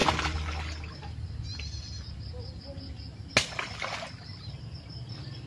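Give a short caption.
Pieces of jackfruit rind and scraps thrown into a pond land with splashes.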